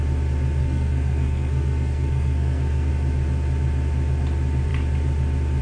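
Steady low hum with a faint steady tone above it, unchanging throughout: background noise of the recording.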